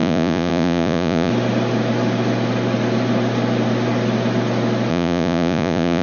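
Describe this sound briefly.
Steady low electric hum with a faint hiss, unchanging throughout: aquarium equipment running.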